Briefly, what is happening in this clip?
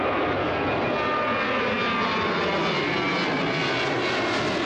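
The twin jet engines of a Boeing 777 freighter (GE90s) running at high power on the runway: a loud, steady roar with several whining tones slowly falling in pitch.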